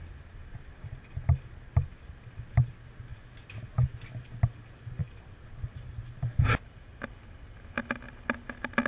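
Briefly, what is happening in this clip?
Shallow river water gurgling and splashing over rocks, with many sharp clicks and knocks.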